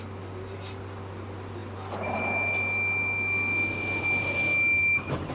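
Prague tram standing at a stop with a steady low electrical hum. About one and a half seconds in, a single high, steady warning tone sounds for about three seconds, the signal that the doors are closing, and the doors then shut with a few knocks near the end.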